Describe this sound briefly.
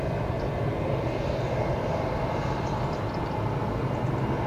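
The twin rear-mounted JT8D turbofans of a McDonnell Douglas MD-87 running at low power as the jet taxis on the ground.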